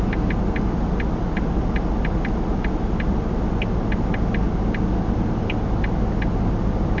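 Steady low rumble of a car's engine idling, heard inside the cabin, with light irregular clicks a few times a second.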